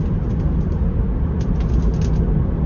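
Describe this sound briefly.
Inside an electric Tesla's cabin, steady road and tyre rumble from driving on a wet road, overlaid by irregular sharp taps of raindrops striking the glass and roof.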